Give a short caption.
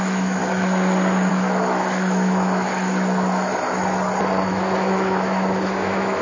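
Stick blender running steadily with its blade in a glass bowl of warm custard, whipping in cake-cream powder: a constant motor hum under a churning whir.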